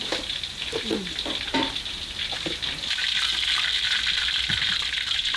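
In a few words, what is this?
frying oil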